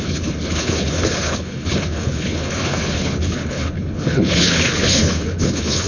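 Cardboard scraping and rubbing as a long inner box is slid up out of a cardboard shipping box, with a couple of sharp knocks of cardboard against cardboard.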